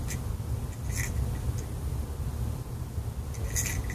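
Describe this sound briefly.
A gull's bill pecking and knocking at a mussel shell on the dock: scattered light, sharp clicks and taps, some in quick little clusters.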